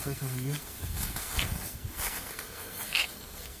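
Footsteps crunching through dry leaves and a thin layer of snow on the forest floor at a slow walking pace, one step every half second or so.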